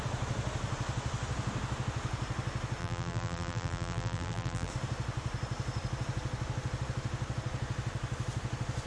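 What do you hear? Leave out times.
Motorcycle engine running close by.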